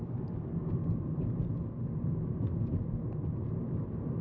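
Steady road and engine noise inside a moving car's cabin, a low even rumble with a few faint ticks.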